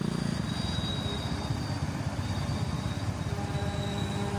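Motorcycle engine idling amid road traffic: a steady, loud low rumble. A humming tone joins about three and a half seconds in.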